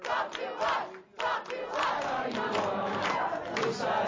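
A crowd of protesters chanting and shouting together, thin at first and fuller from about one and a half seconds in.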